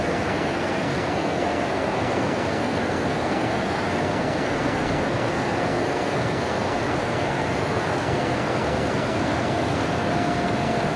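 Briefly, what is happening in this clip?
PDQ ProTouch automatic car wash machinery running: a loud, even rush with a steady whine through it, unbroken throughout.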